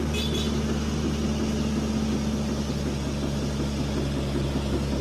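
Truck diesel engine idling steadily, with an even low running note that neither rises nor falls.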